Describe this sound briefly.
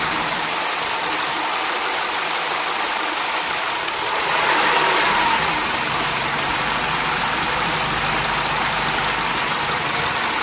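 Vauxhall Corsa petrol engine idling, heard close up in the engine bay as a steady noisy run.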